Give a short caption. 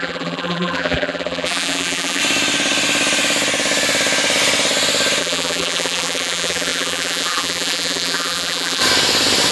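Gravity-feed paint spray gun hissing steadily as paint is sprayed, over the hum of the air compressor feeding it.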